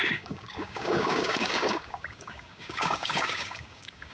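Fish thrashing in a catch net, splashing the water in three irregular bursts.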